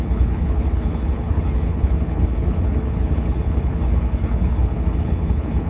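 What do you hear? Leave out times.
Heavy engine running steadily at a low, even pitch.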